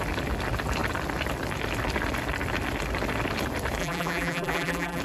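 Pot of Korean seaweed soup (miyeokguk) boiling hard: a steady bubbling hiss with constant small pops.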